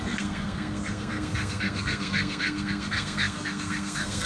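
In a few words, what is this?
dog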